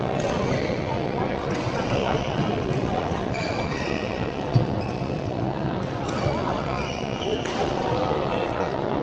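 Badminton rally in a large echoing hall: sharp racket strikes on the shuttlecock every second or two. Voices carry on in the background throughout.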